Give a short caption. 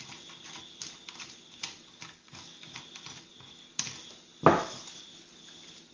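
Small metallic clicks and taps as a handsaw's brass handle screws and split nuts are worked loose and set down.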